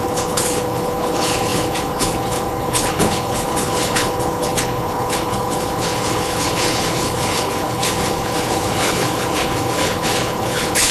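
A dog rummaging through a kitchen wastebasket: scattered rustles and light scrapes of paper and plastic trash, with one louder rustle near the end. A steady electrical hum runs underneath.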